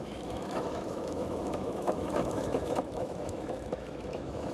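Longboard wheels rolling over asphalt, a steady rumble, with a few light clicks about two to three seconds in.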